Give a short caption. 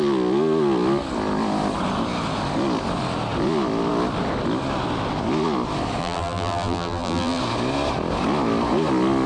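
Motocross dirt bike engine being ridden hard, its pitch climbing and dropping over and over with throttle and gear changes.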